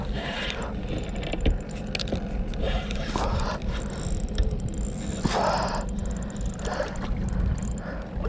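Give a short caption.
Spinning reel being cranked as a hooked fish is brought in, its handle and gears clicking, with water slapping and splashing at the rocks and a low wind rumble on the microphone.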